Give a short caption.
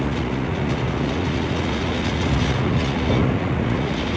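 Hydraulic excavator's diesel engine running steadily as the machine works broken concrete and rebar.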